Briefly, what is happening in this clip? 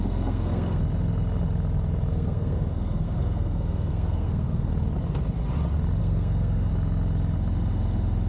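Air-cooled Harley-Davidson V-twin engine running under way, its note rising and falling as the rider works the throttle through the turns.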